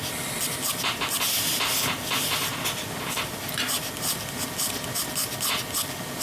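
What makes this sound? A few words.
pencil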